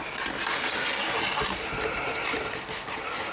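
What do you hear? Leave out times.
Stiff 240 gsm card rustling and crackling as hands bend and crease die-cut panels along their fold lines, with many small clicks and taps.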